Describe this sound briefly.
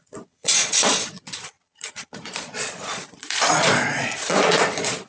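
A thin strip of cut-off sheet steel being worked and pulled away from the quarter-panel seam by hand: irregular metallic clanks, scrapes and rattles with pauses between them.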